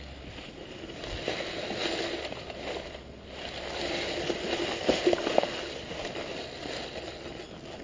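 Footsteps and a mountain bike being handled on dry leaf litter, a rustling and crunching that swells and fades, with a few sharp knocks from the bike about four and a half to five and a half seconds in.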